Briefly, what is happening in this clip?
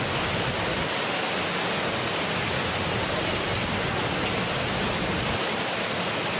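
Kani-daru, a small waterfall on the Kawazu river, pouring into its plunge pool: a steady, unbroken rush of falling water.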